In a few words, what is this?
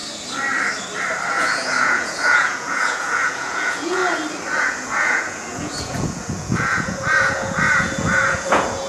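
crow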